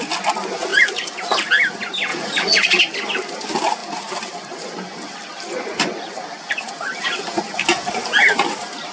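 Short bird chirps now and then, with a busier patch of calls about two and a half seconds in and again near the end. Scattered sharp clicks and scratches of gravel and dry twigs come from two black lizards wrestling on the ground.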